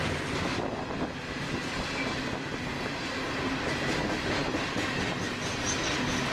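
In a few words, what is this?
freight train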